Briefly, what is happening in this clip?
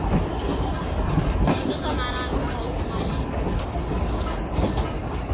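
Steam-hauled train rolling slowly along the track, heard from on board: a steady rumble with irregular clicks and knocks of the wheels over rail joints.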